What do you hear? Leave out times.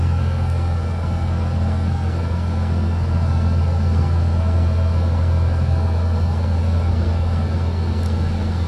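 Steady low engine drone from the aircraft tug pushing back a Boeing 777-200ER.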